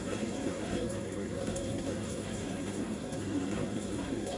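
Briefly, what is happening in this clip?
Aquarium filter running: a steady hum with water trickling.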